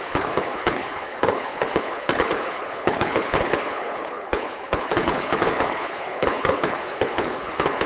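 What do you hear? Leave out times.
Aerial fireworks shells bursting.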